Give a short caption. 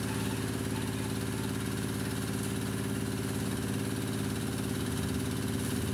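Motor-driven grass chopper (chaff cutter for livestock feed) running steadily on its small engine while its blades cut fresh grass fed into the hopper.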